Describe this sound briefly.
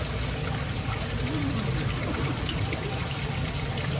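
Steady rain falling, with water trickling and pouring in a continuous rush.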